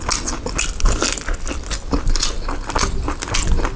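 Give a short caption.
Close-miked chewing and wet mouth sounds of a man eating chicken biryani by hand: a continuous run of quick, irregular smacks and clicks.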